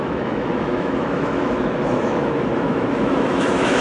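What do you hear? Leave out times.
A pack of NASCAR Cup Series stock cars with V8 engines running on the oval.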